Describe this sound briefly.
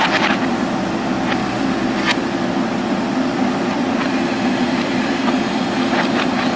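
JCB backhoe loader's diesel engine running steadily under load while the backhoe arm digs, with a few short, sharp clanks from the arm and bucket scattered through.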